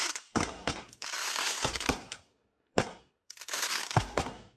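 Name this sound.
fireworks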